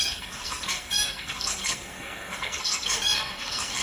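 Finches calling: a run of short chirps, several a second, with a brief lull about halfway through.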